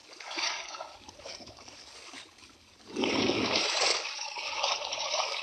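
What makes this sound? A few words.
water splashing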